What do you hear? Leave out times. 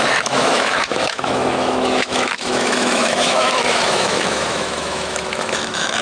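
Skateboard wheels rolling over concrete.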